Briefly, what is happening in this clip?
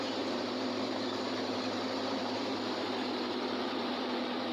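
Engine and road noise heard from aboard a slow-moving vehicle.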